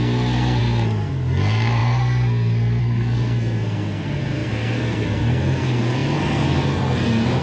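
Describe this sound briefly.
Off-road vehicle engines revving up and down as they work along the trail.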